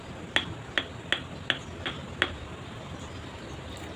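Six quick, sharp taps, about three a second, of a hand tool knocking a river stone to seat it in fresh mortar.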